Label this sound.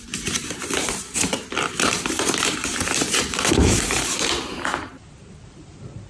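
packaging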